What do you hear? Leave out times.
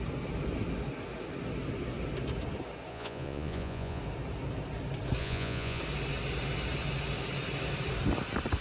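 Corsa VXR's 1.6-litre turbo four-cylinder idling, heard from inside the cabin, with the climate-control blower fan running.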